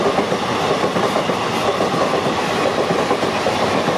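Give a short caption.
Passenger train hauled by an EMD WDP-4 diesel locomotive, heard from on board: the steady rumble and clatter of the wheels on the track.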